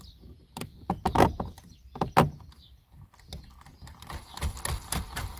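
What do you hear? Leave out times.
Hands fitting a 12V accessory socket into a plastic trunk trim panel: irregular clicks, knocks and rustling as the socket, its wires and the retaining ring are handled against the hard plastic.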